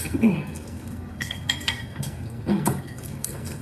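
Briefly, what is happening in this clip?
Eating at the table: chopsticks clicking and scraping against plastic plates many times over, with chewing, and a few brief falling-pitch sounds from the eaters.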